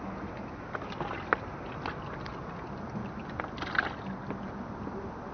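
Sea water washing steadily against the rocks of a shoreline breakwater, with a few light clicks and taps, the sharpest about one and three and a half seconds in.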